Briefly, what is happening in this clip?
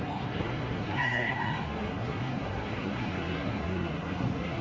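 Busy street traffic: minibus, truck and motorcycle engines running in a steady din.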